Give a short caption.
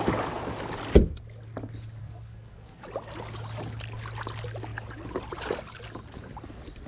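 Kayak on a shallow river.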